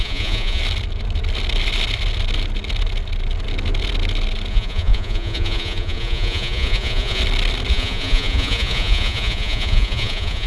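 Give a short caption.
Car driven at speed on a race track, heard mostly as loud, steady wind rush and rumble on an outside-mounted microphone. The engine note sits faint underneath, its pitch gliding up a few times as the car accelerates.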